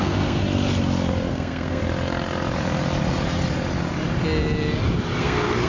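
Motorbike engines passing on the road close by, a continuous low engine drone.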